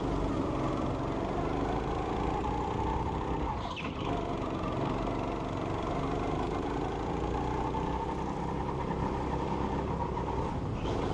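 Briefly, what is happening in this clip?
Go-kart's small petrol engine heard from on board, revving up and dropping back again and again as the kart accelerates out of corners and lifts for the next one.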